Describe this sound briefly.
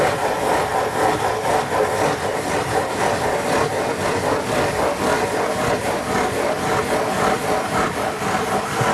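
Fingernails scratching in circles on the corrugated cardboard lid of a Pizza Hut pizza box, close to the microphone.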